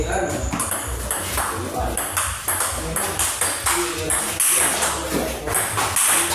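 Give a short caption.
Table tennis rally: the ball clicking off bats and table in quick alternation.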